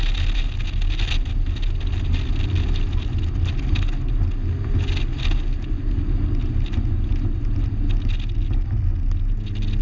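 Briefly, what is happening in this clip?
1987 Shelby GLHS's turbocharged four-cylinder engine running hard on track under a heavy low rumble. Its note climbs slowly in stretches and drops away several times.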